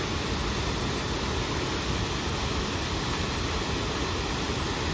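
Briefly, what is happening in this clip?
The Upper Tahquamenon Falls, a broad waterfall, pouring steadily: a continuous deep rush of falling water with no break or change in level.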